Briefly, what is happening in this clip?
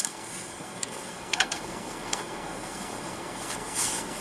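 Small irregular clicks and light scrapes of a small metal pick and fingertips against the radio's circuit boards and chassis as the RAM board is worked loose, over a steady low hum.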